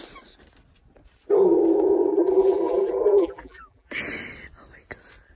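A person's loud, drawn-out vocal groan lasting about two seconds, starting about one and a half seconds in, with a short breathy sound before it and another after it.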